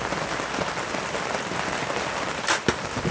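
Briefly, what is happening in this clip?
Steady rain hiss.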